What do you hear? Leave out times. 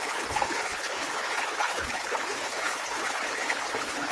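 Shallow river running over rocks: a steady babbling rush of water.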